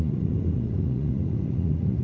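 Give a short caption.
Steady in-flight cabin drone of a Boeing 737-800, heard inside the cabin over the wing: its CFM56 turbofan engines and the airflow make a deep, even noise that does not change.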